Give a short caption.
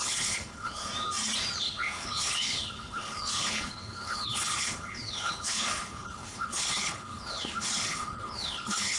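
Two-man frame saw ripping a squared hardwood log lengthwise into planks.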